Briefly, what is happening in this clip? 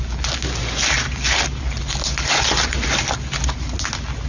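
Slime being squeezed, kneaded and pressed by hand.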